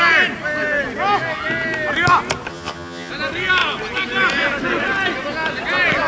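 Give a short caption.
Several voices shouting and calling over one another across a rugby pitch.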